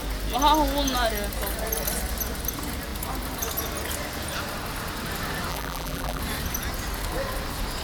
Brugge, België - Short stroll through Bruges.
Short stroll through the touristic centre of Brugge.
Zoom H2 with Sound Professionals SP-TFB-2 binaural microphones.